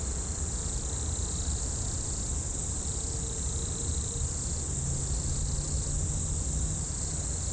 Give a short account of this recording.
Dans la première épingle de la route du col du Chat à Bourdeau, insectes dans le talus et les arbres au crépuscule, avion, quelques véhicules. Enregistreur Tascam DAP1 DAT, extrait d'un CDR gravé en 2006.